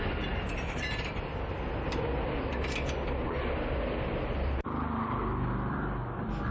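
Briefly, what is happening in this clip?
Light metallic clicks and clinks of brake pads being fitted into a disc-brake caliper bracket, over a steady low background rumble.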